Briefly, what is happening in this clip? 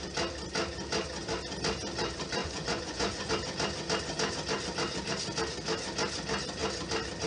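Homemade Stirling engine being spun up by hand at its flywheel.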